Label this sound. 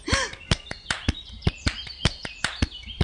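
beat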